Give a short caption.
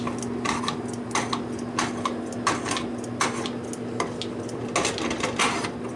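A utensil scraping and clacking against a small saucepan while breaking up raw ground beef.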